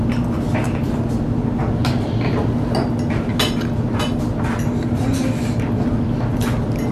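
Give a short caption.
A baby's hands taking finger food from a silicone plate on a plastic high-chair tray.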